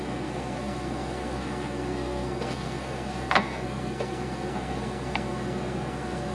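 Diesel engine of heavy construction equipment running steadily at a constant speed, with a single sharp knock about halfway through.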